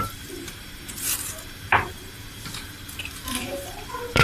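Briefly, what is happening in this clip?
A few scattered light knocks and clinks from a glass tumbler and a mixer-grinder jar being handled and set down.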